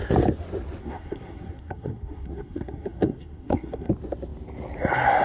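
Scattered taps and knocks of hands handling a plastic RC boat hull and its hatch, with a brief rush of noise near the end.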